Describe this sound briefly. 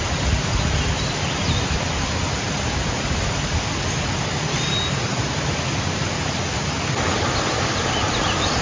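Steady outdoor background noise with a few faint bird chirps.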